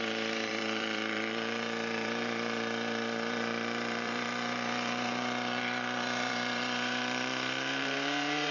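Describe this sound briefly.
Portable fire pump's engine running hard and steady while it pumps water out to the hose lines.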